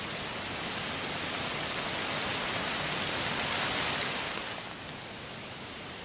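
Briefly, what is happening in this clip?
A steady woodland hiss with a few faint ticks, likely a gray squirrel moving through dry fallen leaves.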